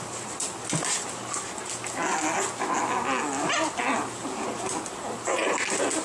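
Chihuahua puppies play-fighting, giving small yips and whines in short bouts, with a few sharp clicks about a second in.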